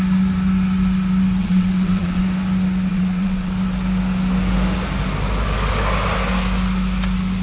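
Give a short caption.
Steady low mechanical hum, like a motor running.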